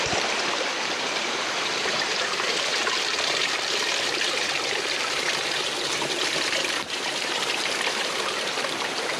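Steady rushing and trickling of a small stream cascading down a mossy rock face, close to the microphone.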